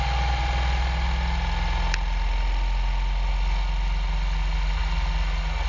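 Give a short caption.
Motorcycle engine running steadily at cruising speed, heard from the bike itself, with a thin high whine that drifts slightly in pitch.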